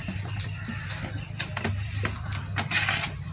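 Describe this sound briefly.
Eating by hand from a steel plate: small clicks and smacks as rice and mole crab thokku are mixed and eaten.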